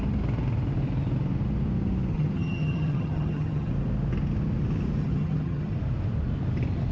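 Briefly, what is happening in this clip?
Steady low rumble of slow city traffic heard from a scooter: small motorcycle engines running at low speed, the scooter's own and those of motorcycle tricycles alongside, with a few faint clicks and short high tones.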